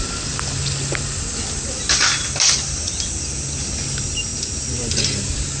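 A low steady hum with a few faint scattered clicks. Two sharper clicks come close together about two to two and a half seconds in, and the second is the loudest sound.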